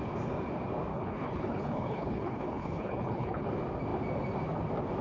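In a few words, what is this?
metro machinery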